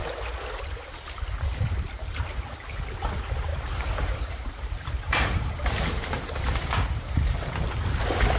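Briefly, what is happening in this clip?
Water splashing and dripping as handfuls of sticks and mud are pulled out of a culvert clogged by a beaver dam, with scattered knocks and scrapes of wood over a steady low rumble.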